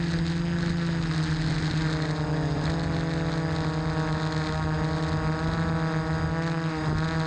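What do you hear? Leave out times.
Quadcopter's electric motors and propellers whining in flight: several pitched tones that shift up and down as the motor speeds change.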